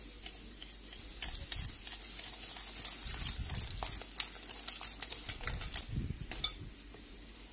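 Wire whisk beating eggs and sugar in a glass bowl: quick, irregular clicks and taps of the wires against the glass, with some soft low thumps, starting about a second in and stopping near the end.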